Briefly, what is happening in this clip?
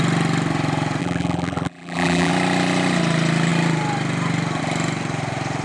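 Small ATV engine running at low speed with a steady hum as the quad is ridden.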